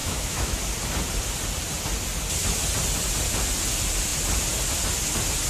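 Floodwater torrent rushing and churning, a steady hiss of noise with no let-up; the hiss turns brighter a little under halfway through.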